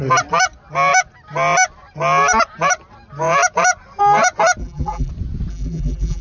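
Goose honking: a run of about seven loud honks in quick succession, stopping about four and a half seconds in, followed by a steady low noise.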